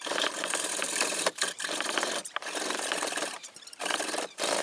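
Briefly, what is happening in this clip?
Pull saw cutting a notch through a laminated softwood boat frame, rasping in a steady rhythm of strokes.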